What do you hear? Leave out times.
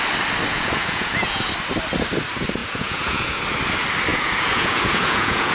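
Atlantic Ocean surf breaking on a sandy beach.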